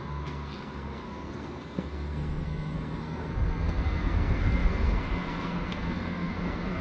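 Electric tram-train running on the track: a steady low rumble with a faint high whine. It grows louder about three seconds in as the train comes closer, and the whine rises slightly.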